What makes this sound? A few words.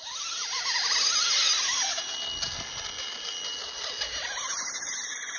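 RC truck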